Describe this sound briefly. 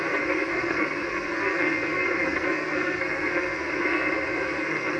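Static and band noise from an Icom HF transceiver's receiver on the 80 m band, a steady hiss held to a narrow voice-width band, heard between transmissions while no station is on the air.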